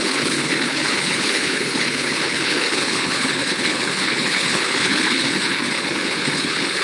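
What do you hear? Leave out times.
Zubr-class air-cushion landing craft running close by: its gas turbines, lift fans and three large ducted propellers make a loud, steady rushing drone as it turns at the water's edge and pulls away from the beach.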